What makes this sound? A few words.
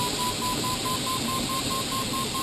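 variometer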